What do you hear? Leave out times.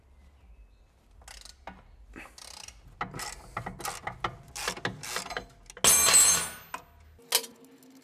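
Hand tools undoing a car's front lower control arm ball joint nut: a run of metallic clicks and scrapes as a wrench turns the nut.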